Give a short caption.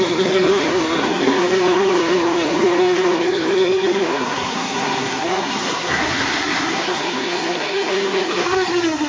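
High-powered countertop blender blending a thick avocado and cocoa mousse mixture.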